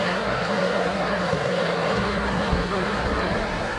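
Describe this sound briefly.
A steady mechanical hum runs throughout.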